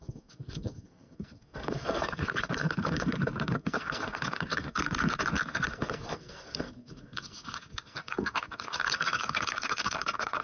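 Pink plastic spatula stirring a thickened body-wash and torn-cardboard slime mixture in a plastic deli container: fast wet scraping and clicking against the container. It starts about one and a half seconds in, eases off briefly around the middle, then picks up again.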